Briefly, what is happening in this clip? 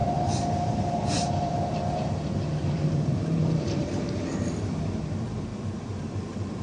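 Engine and road noise heard from inside a moving vehicle.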